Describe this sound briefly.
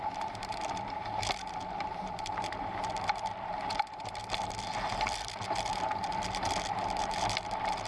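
Trek Stache 9 29+ mountain bike being ridden over a rough dirt trail: a steady rush of tyre and wind noise with a constant mid-pitched hum, broken by frequent small clicks and knocks of the bike over the ground.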